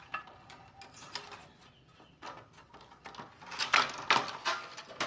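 Aluminium U-channel and board clattering and scraping against a tile floor as they are handled and fitted together: a run of sharp clacks, loudest about four seconds in.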